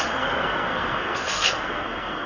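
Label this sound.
owl chick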